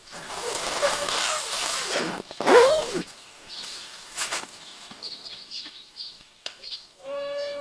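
Nylon tent fabric rustling and shifting as someone climbs out through the tent door, loudest about two and a half seconds in. Near the end a rooster starts crowing, a long pitched call.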